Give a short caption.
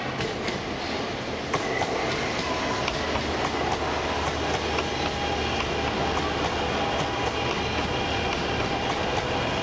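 CRH2C high-speed train arriving.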